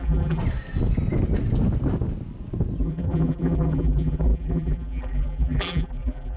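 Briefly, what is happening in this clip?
Outdoor ambience on a handheld camera: an uneven low rumble of wind and handling on the microphone.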